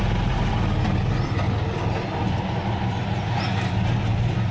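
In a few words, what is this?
tractor engine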